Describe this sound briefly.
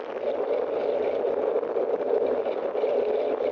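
Steady rushing of wind on the microphone and bicycle tyres rolling on the road while riding.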